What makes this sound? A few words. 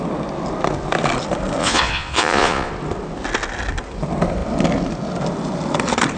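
skateboard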